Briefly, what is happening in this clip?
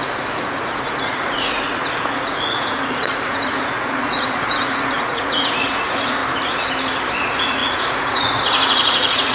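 Outdoor ambience of many small birds chirping and singing throughout, over a faint steady hum, with a couple of soft swells of rushing noise.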